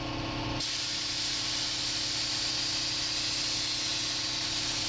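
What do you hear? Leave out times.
Gravity-feed automotive spray gun hissing as it sprays paint in long passes, the hiss swelling and fading with each sweep.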